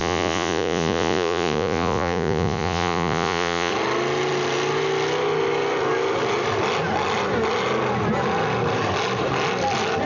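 Engines of several full-size demolition derby cars revving hard under load as the cars push against each other, their pitch repeatedly rising and falling, with one sharp drop in revs about two and a half seconds in.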